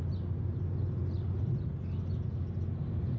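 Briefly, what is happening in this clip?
Steady low rumble of a car driving along a highway, heard from inside the cabin: road and engine noise at an even level.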